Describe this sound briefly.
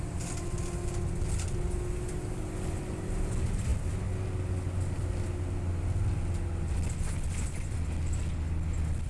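Green minibus engine running while it drives, heard from inside the passenger cabin: a loud, steady low drone whose pitch wavers slightly as it pulls. Brief rattles and clicks come from the cabin and the road.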